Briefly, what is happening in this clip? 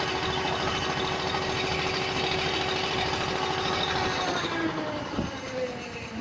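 Boat engine running at a steady speed.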